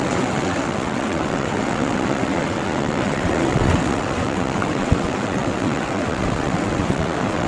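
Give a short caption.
Steady rushing of a fast, muddy mountain river running through rapids past boulders.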